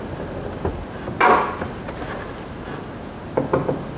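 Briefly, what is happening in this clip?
Plastic door-panel trim being pried out with a flat-blade screwdriver: a series of sharp plastic clicks and snaps.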